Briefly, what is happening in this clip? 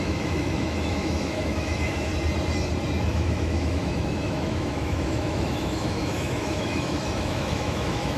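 Freight train of autorack cars rolling past, a steady low rumble of steel wheels on the rails.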